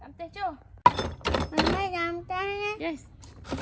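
A wooden pestle knocking in a clay mortar: a few sharp, irregular strikes, the loudest about a second in.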